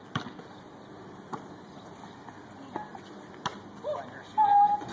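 A basketball bouncing on asphalt, a few single sharp knocks spaced a second or more apart. Near the end a child's voice calls out briefly, the loudest sound.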